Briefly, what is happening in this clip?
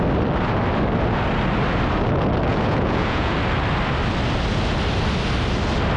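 Wind rushing over the camera microphone during a descent under an open parachute canopy.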